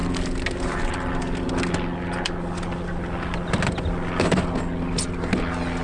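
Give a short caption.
Boat motor running steadily with a low hum.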